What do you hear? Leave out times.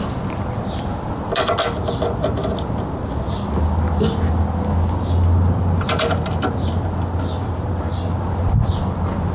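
Sparse light clicks and knocks of metal motorcycle parts and hand tools being handled during assembly, in clusters.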